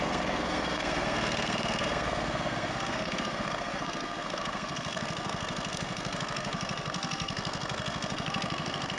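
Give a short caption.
Single-cylinder diesel engine of a two-wheel walking tractor catching and running, with a fast, even firing beat.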